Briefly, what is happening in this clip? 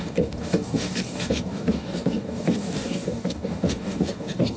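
Hand screwdriver driving small self-tapping screws through a speaker into its adapter in a car door, with rough rubbing and irregular short clicks as the screw turns.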